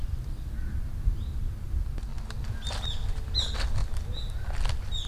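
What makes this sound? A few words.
bird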